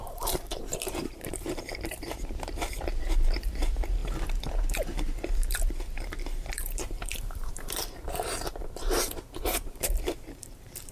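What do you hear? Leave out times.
Close-miked biting and chewing of a crunchy hard-shell corn taco.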